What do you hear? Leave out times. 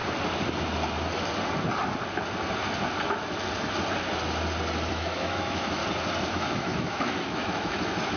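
Nordberg mobile rock crusher and Kobelco SK210 tracked excavator working together on demolition rubble: a loud, steady din of diesel engines and crushing machinery, with the excavator's engine swelling and easing as it works and a few sharp knocks of concrete rubble.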